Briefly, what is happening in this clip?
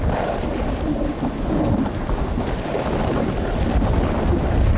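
Wind rushing over the microphone of a moving camera, mixed with the steady hiss and scrape of a snowboard sliding and carving over groomed snow.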